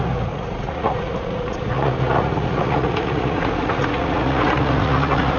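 An engine running steadily at idle, a low even drone, with a few faint clicks over it.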